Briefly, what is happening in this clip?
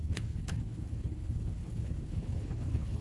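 Soft-cloth tunnel car wash heard from inside a van's cabin.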